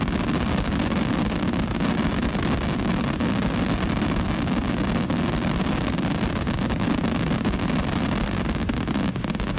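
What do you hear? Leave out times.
Loud, dense barrage of fireworks, the bursts running together into a continuous rumble with crackle.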